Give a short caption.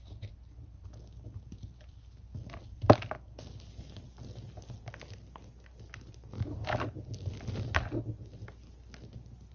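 Hands squeezing and crushing soft clumps of chalky white powder, making soft crunching and crumbling sounds in several spells with quieter pauses between.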